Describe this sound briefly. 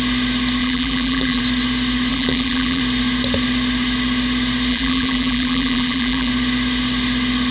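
Hitachi Ultrastar 15K300 15,000 RPM SAS hard drive spinning.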